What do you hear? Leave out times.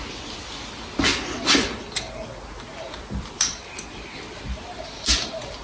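Aluminium two-stroke cylinder being handled and slid down over its studs onto the crankcase: a run of metal clicks and knocks.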